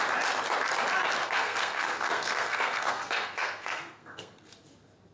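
Audience applauding, the clapping thinning out and dying away about four seconds in.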